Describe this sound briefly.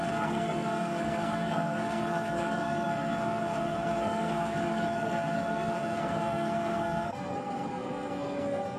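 Trioliet Triotrac self-propelled TMR feed mixer running, a steady machine whine with several held tones over engine noise as its cutter mills silage.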